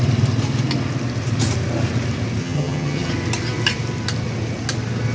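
Battered banana pieces deep-frying in woks of hot oil, a steady sizzle, with several sharp metal clinks of a wire frying basket against the wok and rack. Under it runs a steady low hum.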